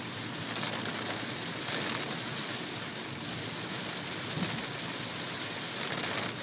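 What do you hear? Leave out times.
Heavy rain beating on the roof and windscreen of a moving vehicle, heard from inside the cabin: a steady wash of noise with occasional brief louder spatters.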